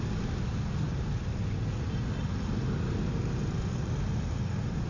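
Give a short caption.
Steady traffic noise heard from a motorcycle riding slowly in dense city traffic: engines of the motorcycle and the surrounding cars and motorbikes running, as a deep, even rumble with no sudden events.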